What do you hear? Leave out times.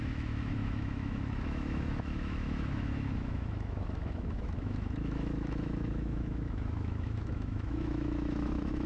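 Rally motorcycle engine running on the move, its pitch rising and falling with the throttle, over a steady rushing noise from the ride.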